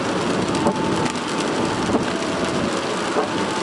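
Steady rain pattering on a moving car's roof and windows, heard from inside the cabin, with road noise beneath.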